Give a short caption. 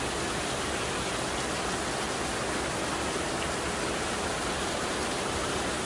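Heavy rain falling steadily: a dense, even hiss of the downpour.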